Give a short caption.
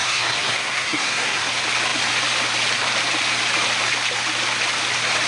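Small waterfall cascading down rock ledges, water splashing steadily.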